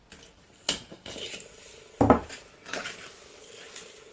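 Papercraft handling sounds: a few light taps and clicks of card, patterned paper and a tool against the desk, the loudest a soft knock about two seconds in, with faint rustling as double-sided tape liner is peeled away.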